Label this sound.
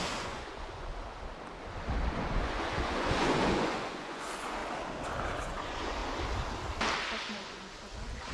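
sea waves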